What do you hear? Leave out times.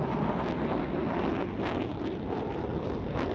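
EA-18G Growler's twin General Electric F414 turbofan engines at high power as the jet flies past and turns overhead.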